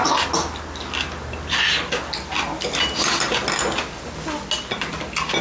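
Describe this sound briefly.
Mukbang eating sounds: soup slurped from spoon and chopsticks, chewing, and metal spoon and chopsticks clinking and scraping against ceramic bowls, in many short, irregular bursts.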